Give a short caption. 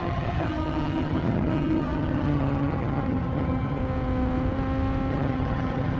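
Sport motorcycle engine heard from on board the bike.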